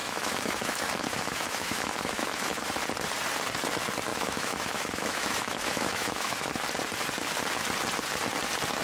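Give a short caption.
Steady rain falling on a tent's tarp, a dense even patter.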